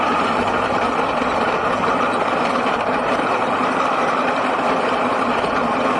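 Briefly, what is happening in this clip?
Six-cylinder speedway sedan's engine running hard, heard from inside the cockpit, its note rising and falling as the driver gets on and off the throttle.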